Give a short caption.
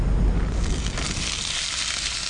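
Low wind rumble on the microphone.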